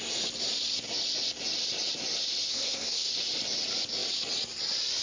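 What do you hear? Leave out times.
Pop-up lawn sprinkler heads blowing out compressed air mixed with the last water in the line: a loud, sputtering hiss that pulses irregularly as the water is driven out of the zone.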